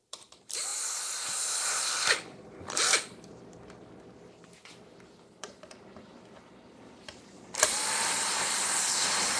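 Cordless drill/driver spinning out screws that hold a control board. It runs in two spells of about two seconds each, starting about half a second in and about seven and a half seconds in, with a brief blip of the trigger around two and a half seconds in.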